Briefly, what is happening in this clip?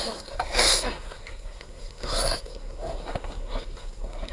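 Crunching bites into the crisp fried crust of a chive-and-egg pancake, with chewing between them; a few bites stand out as sharp loud crunches.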